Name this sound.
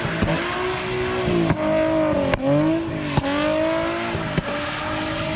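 car engine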